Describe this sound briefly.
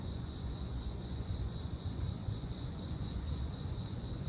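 Night insects singing in a steady, unbroken high-pitched chorus.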